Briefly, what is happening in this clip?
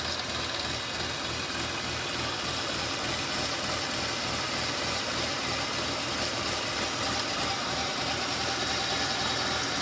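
Massey Ferguson tractor's diesel engine running steadily at low revs, about 600 to 700 rpm, driving a PTO-powered water pump for sprinklers.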